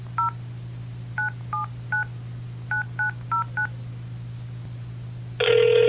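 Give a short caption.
Phone keypad dialing tones: ten short two-tone beeps in groups of three, three and four as a phone number is dialed.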